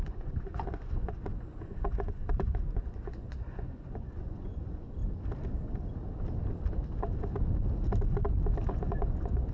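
Mountain bike riding along a dirt singletrack: low wind rumble on the microphone with frequent short clicks and rattles from the bike over the bumps, busier near the end.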